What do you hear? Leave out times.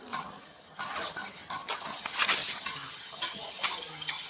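Irregular clicks, knocks and scrapes of handling work.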